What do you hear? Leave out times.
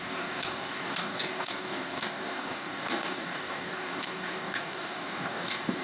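Close-miked chewing of momo dumplings and chow mein: wet mouth smacks and sharp clicks at irregular intervals, over a faint steady hum.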